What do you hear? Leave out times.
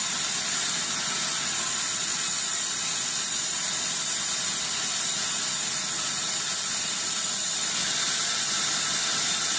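Large vertical band saw running steadily while its blade rips a long wooden slab lengthwise: a constant high whine over a loud hiss.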